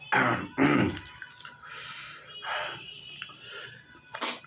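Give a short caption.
Tutut (rice-field snails) in spicy sauce being sucked out of their shells.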